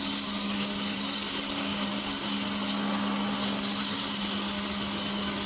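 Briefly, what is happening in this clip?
Pressure washer running with a fine jet nozzle blasting water onto concrete paving slabs: a loud, steady spray hiss over the machine's low motor hum.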